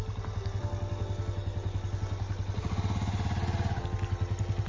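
An engine running at low speed with a steady, even beat of several pulses a second.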